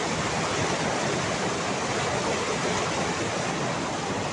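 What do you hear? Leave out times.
River water in heavy flow rushing over low rock waterfalls and rapids: a steady, unbroken rush of white water.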